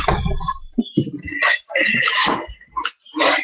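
A deck of playing cards being riffle-shuffled by hand: handling noise at the start, then a few short rustling bursts of riffling from about one and a half seconds in.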